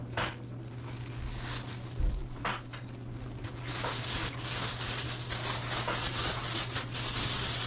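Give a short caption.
Plastic bags rustling and crinkling as they are handled.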